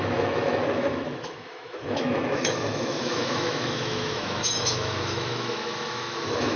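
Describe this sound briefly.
Sharp metallic clinks of steel bar stock against the bending die of a bar-bending tool, several times, over a steady mechanical running noise.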